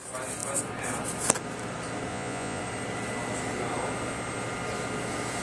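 A few quick knocks near the start, then a steady machine hum with thin high whines running evenly, the kind of sound a ventilation fan or similar motor makes.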